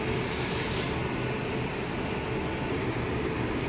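Electric locomotive standing at the platform with its cooling blowers running: a steady, even roar, heavy in the low end.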